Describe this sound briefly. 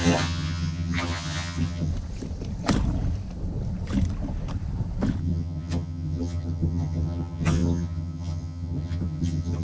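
Wind rumbling on the microphone over water lapping against the boat hull, with scattered knocks and a few bursts of splashing.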